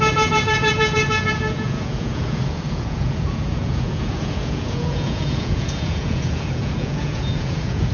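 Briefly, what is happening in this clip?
Street traffic rumbling steadily, with vehicle horns honking several times.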